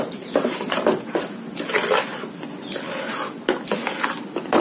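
Metal spoon stirring thick rice batter in a stainless steel bowl: irregular clinks and scrapes against the bowl with soft wet squelching.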